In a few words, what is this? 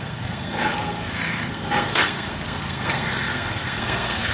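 bird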